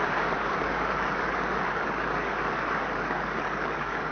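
Large audience applauding in a big hall, a dense steady clatter of many hands that eases off near the end.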